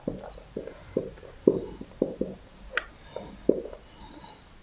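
Marker pen writing on a whiteboard: a faint string of short strokes and taps, two or three a second, with a brief squeak about three seconds in.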